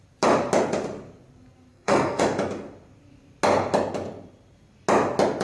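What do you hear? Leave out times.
Wooden bat mallet knocking the face of a new Kashmir willow cricket bat.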